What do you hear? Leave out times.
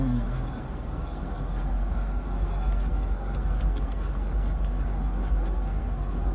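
Car idling, a steady low hum heard inside the cabin.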